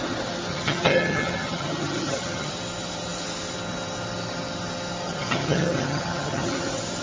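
40 kJ CNC fully hydraulic closed-die forging hammer striking a hot flange-yoke workpiece in the die: two sharp metallic blows about four and a half seconds apart, the first ringing on briefly, over a steady machine hum.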